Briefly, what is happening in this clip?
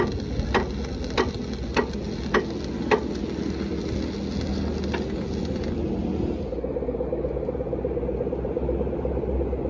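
Arc welding with a stick electrode on a steel truck chassis frame: a steady crackling hiss from the arc.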